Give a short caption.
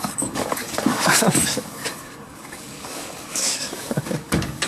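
Goats moving about in a wooden pen: scattered knocks, clicks and rustles.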